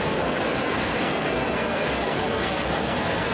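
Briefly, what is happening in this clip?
Freight train cars rolling past close by: a steady, loud rumble and clatter of steel wheels on the rails.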